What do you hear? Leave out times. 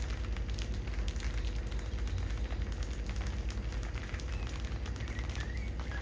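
A crowd of field rats scrabbling and rustling over one another on a tiled floor strewn with rice grains, a constant crackle of small clicks and scratches over a low steady hum, with a few short high squeaks in the later part.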